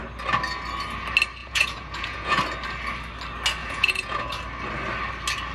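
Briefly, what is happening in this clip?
Rolling ball sculpture of stainless steel wire running: 1/4-inch chrome steel balls roll and drop along wire tracks and a turning wire reel into a steel dish. The result is a constant, irregular patter of sharp metallic clicks and clinks with some brief ringing.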